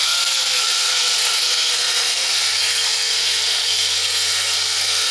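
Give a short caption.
Handheld power grinder grinding metal.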